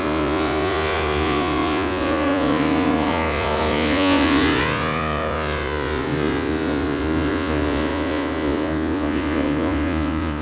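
Propeller engine of a 1:5 scale SAI KZ II radio-controlled model airplane droning in flight. It is loudest about four and a half seconds in, where its pitch sweeps down, then runs steady, and its pitch drops again near the end.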